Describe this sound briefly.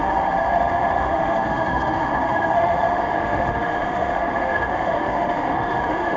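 Model train locomotive running along the track: a steady whirring hum from its small electric motor and wheels on the rails, with no change in speed.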